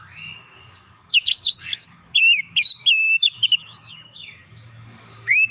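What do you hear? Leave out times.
Male oriental magpie-robin (kacer) singing.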